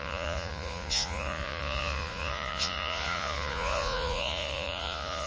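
Whine of a Tamiya TT02 radio-controlled car's electric motor and gears, rising and falling in pitch as the throttle is worked on and off through figure-of-eight turns.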